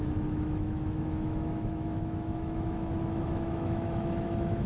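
BMW Z4 3.0i's M54 straight-six running hard under load, its steady note climbing slowly as the car gains speed, heard from inside the cabin over heavy road and wind noise. The engine note drops away shortly before the end.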